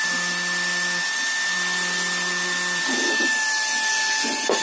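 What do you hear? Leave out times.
XHP-50 LED bulb running on a bench power supply, giving a steady high whine while a lower hum cuts in and out several times.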